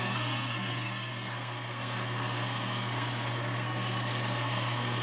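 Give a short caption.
Metal lathe running, its tool cutting a back cut (a 30-degree chamfer) on the back of a VW intake valve head spun in a collet chuck. A steady motor hum underlies it, and a thin high-pitched ringing comes and goes several times, with two brief drops in loudness.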